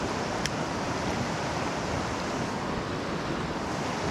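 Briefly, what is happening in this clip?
Fast river current rushing steadily over a cobble bed, an even, unbroken wash of water noise.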